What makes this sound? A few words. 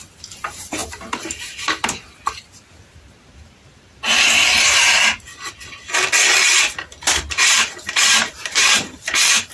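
leather edge beveler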